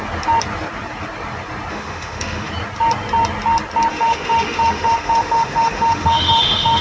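Versa handheld two-way radio's keypad beeping as its buttons are pressed to step through the CTCSS tone menu: short, identical beeps with faint key clicks. There are a few spaced beeps at first, then a quick run of about four a second from about two and a half seconds in as the tone values are scrolled.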